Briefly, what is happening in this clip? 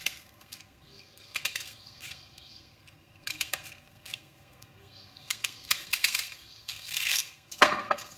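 A knife cutting small pieces off a raw green mango held in the hand, the pieces dropping onto a steel plate. The sound is a run of irregular clicks, chops and short clinks, sometimes in quick clusters.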